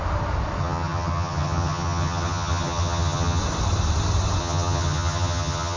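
Steady low rumble, with a high, even insect drone setting in about two seconds in.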